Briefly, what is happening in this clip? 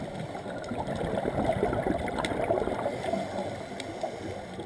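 Scuba regulator exhaust bubbles from a diver breathing underwater.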